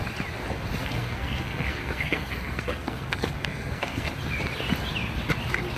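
Outdoor ambience: footsteps on a path over a steady low rumble, with a few faint bird chirps.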